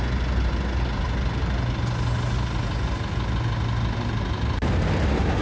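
A vehicle engine idling: a steady low hum. About four and a half seconds in it cuts to louder street noise.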